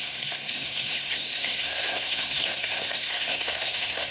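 Tap water running into a sink in a steady hiss, splashing over a hand being rubbed under the stream.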